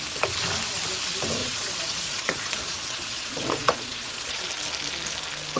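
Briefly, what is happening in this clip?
Pork sizzling as it fries in an iron kadai, a steady hiss.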